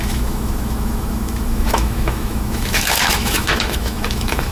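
Magazine pages being handled and turned: a single sharp tap about two seconds in, then a short papery rustle of a page turn around three seconds, over a low steady hum.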